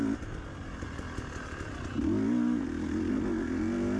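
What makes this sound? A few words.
dirt bike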